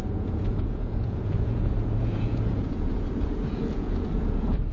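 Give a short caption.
Steady engine and tyre rumble of a moving car, heard inside its cabin.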